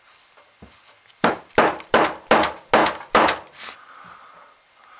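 Six loud, sharp knocks about three a second, each dying away quickly, as something hard is struck during work on a fog machine pump.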